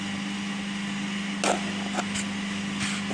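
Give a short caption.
Steady low hum, like a fan or appliance running, with a couple of light clicks.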